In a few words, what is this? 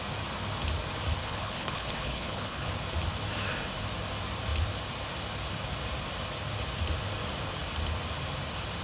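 computer mouse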